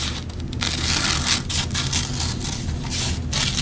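Scissors cutting a circle out of a sheet of paper: an irregular run of rustling snips, over a low steady hum.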